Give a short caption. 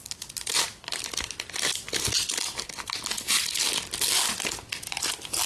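Foil wrapper of a Yu-Gi-Oh booster pack being torn open and peeled apart by hand: irregular crinkling and tearing.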